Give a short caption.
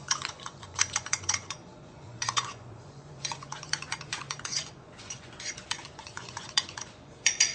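Fork beating egg mixture in a ceramic mug: rapid clinking of the tines against the mug in several bursts with short pauses.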